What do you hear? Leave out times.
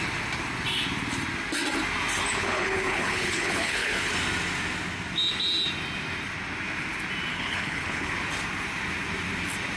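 Roadside traffic noise.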